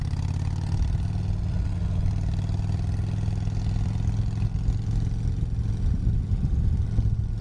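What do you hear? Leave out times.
Harley-Davidson V-twin motorcycle engine starting up.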